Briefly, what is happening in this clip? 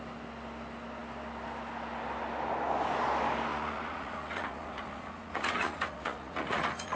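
Sumitomo hydraulic excavator's diesel engine running steadily under load as the bucket digs a ditch.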